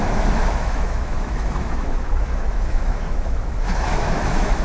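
Ocean surf washing onto a beach with a low wind rumble; a wave swells in near the start and another about three and a half seconds in.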